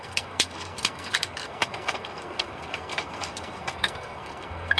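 Wood stove fire crackling, with sharp irregular pops a few times a second over a steady hiss.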